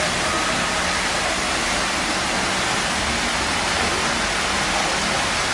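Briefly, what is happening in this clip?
Steady rush of flowing spring-fed stream water.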